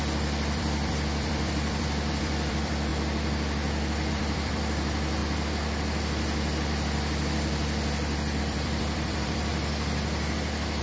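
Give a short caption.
Large band sawmill running steadily while sawing a trembesi (rain tree) log, a loud, even machine noise with a strong low hum that does not change.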